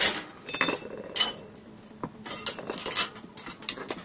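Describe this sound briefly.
Lengths of metal angle profile clinking and clattering as they are handled and laid down on concrete.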